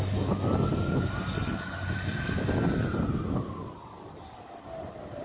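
Fire truck's siren sounding a slow wail: its pitch climbs, holds high for a couple of seconds, falls away over about two seconds, then sweeps sharply back up near the end. The truck's engine runs loudly underneath at first, and everything grows quieter about three seconds in as the aerial ladder truck pulls away.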